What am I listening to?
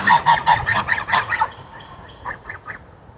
Sound effects > Animals
Waterfowl - Three Geese Honking; Buff Gander, Chinese Goose, and Hybrid Gosling
Three geese that were honking in a pen.
goose, chinese-goose, buff-goose, gosling